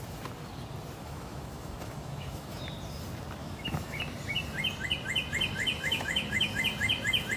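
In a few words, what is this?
bird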